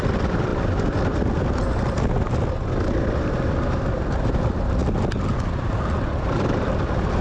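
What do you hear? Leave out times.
Enduro dirt bike engine running continuously during a race lap, a loud steady drone that never lets up.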